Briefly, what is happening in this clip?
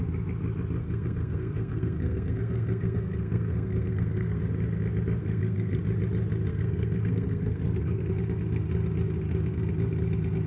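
Racing Honda S2000's naturally aspirated F20C four-cylinder engine idling steadily through an aftermarket J's Racing exhaust.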